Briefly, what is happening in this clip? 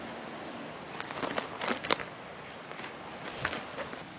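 Dry twigs and dead leaves crackling and snapping as someone moves through dry undergrowth.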